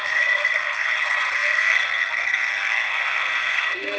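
Loud, steady hiss with a thin high whine running through it: the noise of the conversation recording in a pause between words.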